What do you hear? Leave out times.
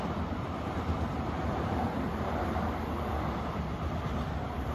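Berlin S-Bahn electric train approaching and passing beneath.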